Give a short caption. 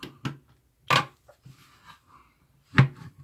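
Handling noise from an opened soldering station's plastic housing: a string of light clicks and knocks as it is gripped and turned over.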